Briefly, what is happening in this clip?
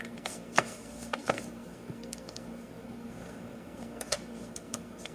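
Irregular light clicks from a computer mouse being clicked and scrolled.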